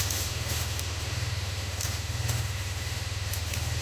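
Small engine of a grass-cutting machine running steadily, a low even drone, with a few faint short clicks over it.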